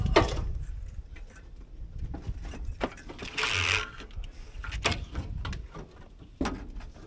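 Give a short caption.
Scattered clicks, knocks and scrapes of hand work on metal parts in a truck's engine bay.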